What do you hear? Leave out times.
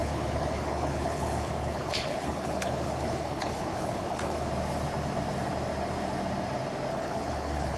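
Pratt & Whitney Model C geared-head engine lathe running: a steady mechanical hum from its gear drive.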